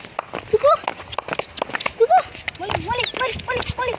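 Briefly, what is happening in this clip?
Baby otters calling: a steady run of short, high squeaks and chirps.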